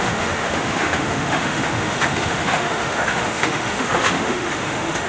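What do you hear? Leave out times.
Heavy downpour mixed with hail: a steady hiss of rain on the street, with many sharp ticks of hailstones and heavy drops striking hard surfaces.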